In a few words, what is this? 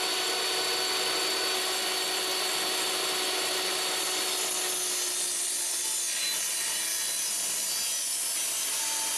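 table saw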